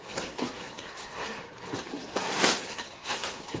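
Handling of a backpack and tissue paper: irregular rustling and crinkling, loudest about two and a half seconds in.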